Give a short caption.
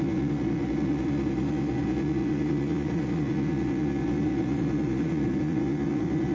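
Boeing 767's General Electric CF6 turbofan engines heard from inside the cabin just ahead of the engine, a steady drone with several held tones that stay the same throughout.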